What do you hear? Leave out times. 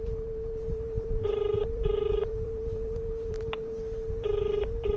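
Telephone ringback tone coming out of a smartphone speaker during a call to the police helpline.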